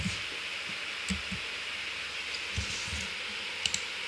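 About half a dozen slow, irregular keystrokes on a computer keyboard, each a faint tap with a low thud.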